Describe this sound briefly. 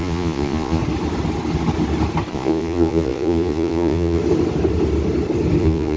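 A passenger train running along the line, heard from on board: a steady rumble of wheels on the rails, with occasional sharp clicks as the wheels cross rail joints.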